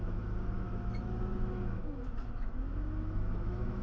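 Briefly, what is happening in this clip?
2006 John Deere 310SG backhoe's four-cylinder diesel engine running under way, heard from inside the cab.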